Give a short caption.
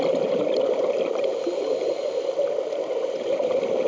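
Water heard from a camera underwater.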